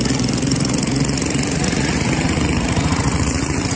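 An engine running steadily at idle: an even, rapidly pulsing hum that eases slightly near the end.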